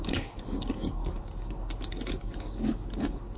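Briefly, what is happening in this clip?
Small plastic clicks and taps of Pinypon toy figures being handled, their snap-on heads and hair pieces pulled off and pushed back on.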